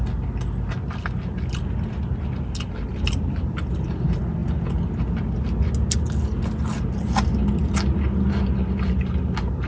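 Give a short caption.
Close-up chewing of breaded fried chicken nuggets dipped in sauce, with many small, sharp crunches.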